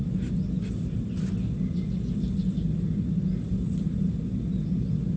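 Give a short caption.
A steady low hum.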